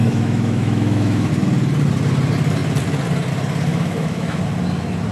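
A motor engine idling steadily in the background, a low even hum.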